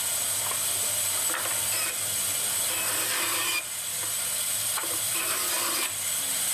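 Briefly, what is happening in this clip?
Electric band saw cutting thin wooden planks: a steady hissing rasp of the blade through the wood over the running motor. The level drops abruptly a few times.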